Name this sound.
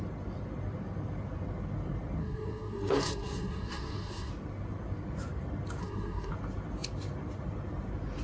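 connector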